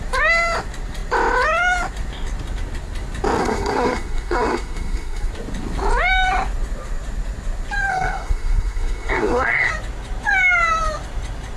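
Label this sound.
cat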